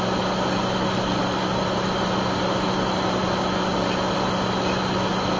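Steady electrical or mechanical background hum, a low droning tone with a faint hiss over it and no change.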